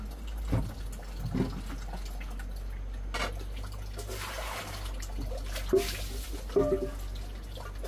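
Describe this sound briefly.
Handheld butane gas torch on a canister: a click as it is lit.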